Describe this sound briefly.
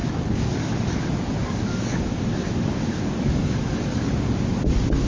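Marker pen writing on a whiteboard: faint squeaky strokes, with an occasional knock of the pen against the board.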